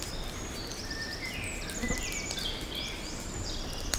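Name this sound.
bird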